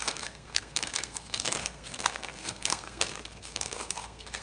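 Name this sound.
fork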